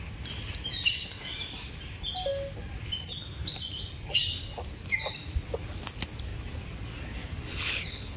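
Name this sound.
animal calls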